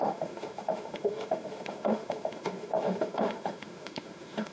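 Phillips screwdriver turning a small screw into a TV stand's metal bracket: a run of light, irregular metal clicks and scrapes, a little louder near the start, about two seconds in and about three and a half seconds in.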